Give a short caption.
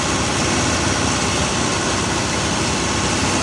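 Case 2140 tractor running steadily while working its front-mounted vine sweeper and rear-mounted Taarup mulcher.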